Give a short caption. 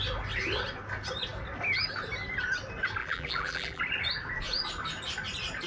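Juvenile male white-rumped shama twittering a rapid subsong (ngriwik): a continuous stream of short chirps, squeaks and quick pitch slides.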